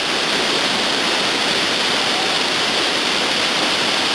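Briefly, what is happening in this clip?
Waterfall swollen with snowmelt runoff, heard close by as a steady, loud rush of falling and crashing water.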